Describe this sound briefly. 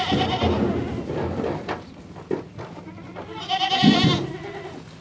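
Goats bleating, several quavering bleats.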